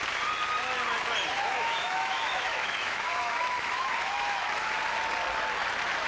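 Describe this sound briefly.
Studio audience applauding steadily, with scattered cheers and shouts through the clapping.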